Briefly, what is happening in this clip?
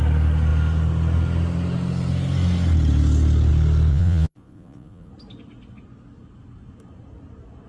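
Jet engines of a FedEx Boeing 767 freighter passing low overhead with its landing gear down.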